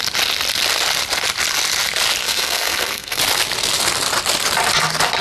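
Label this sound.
paper wrapper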